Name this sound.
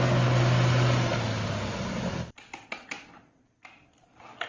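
dump truck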